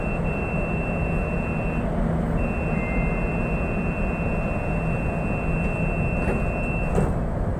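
MRT-3 train car's door-closing warning tone: a steady high beep that sounds for about two seconds, breaks off briefly, then sounds again for about five seconds. Near the end it stops as the sliding doors shut with a knock. A steady low hum of the standing train runs underneath.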